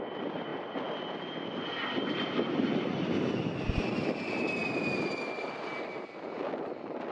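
Boeing E-3A AWACS's four TF33 turbofan engines as the aircraft passes low and close on approach with gear down. A heavy jet rumble with a high whine swells to its loudest in the middle, and the whine drops in pitch as the aircraft goes by.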